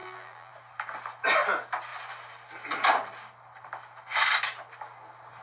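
Handling noises as a phone is moved and set down: about three short scuffs and bumps with a few faint clicks, over a steady low hum.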